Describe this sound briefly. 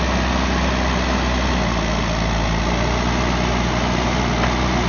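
JCB backhoe loader's diesel engine running and revving as the front bucket works, its pitch rising and falling.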